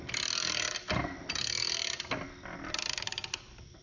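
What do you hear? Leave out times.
A hand ratchet being worked in repeated strokes.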